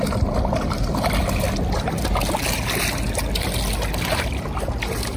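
Kayak paddle strokes in calm water: blades dipping and water trickling and splashing off them, over a low steady rumble.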